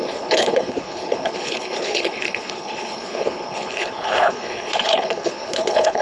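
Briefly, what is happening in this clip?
A hand wrench clicks and clinks in short, irregular bursts as bolts are tightened through a mower seat back, with loose metal parts rattling.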